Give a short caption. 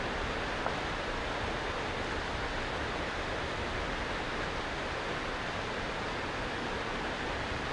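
Steady, even rushing outdoor ambience.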